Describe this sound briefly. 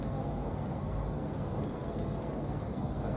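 An engine running steadily at idle, a constant low hum, with a few brief faint sounds over it.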